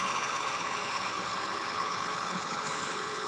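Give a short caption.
Model diesel locomotive leading a double-stack container train past.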